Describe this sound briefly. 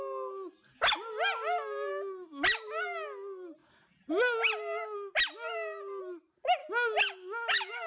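A small shaggy dog and a man howling together, with long held, wavering howls.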